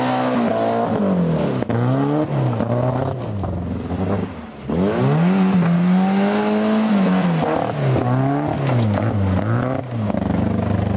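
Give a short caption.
Peugeot 309's engine revving hard again and again as the car is thrashed around.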